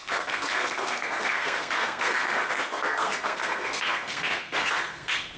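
Audience applauding, starting suddenly and dying away near the end with a few last single claps.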